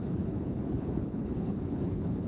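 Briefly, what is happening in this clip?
Cabin noise of a Boeing 737 at takeoff thrust, heard from a seat over the wing: a steady, loud, deep rumble of the jet engines and the rolling aircraft.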